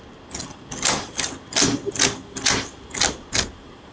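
Typing on a keyboard: about nine irregular key clicks over three seconds, then stopping.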